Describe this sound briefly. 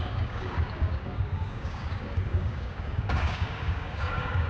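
Repeated dull thuds, irregular and continuous.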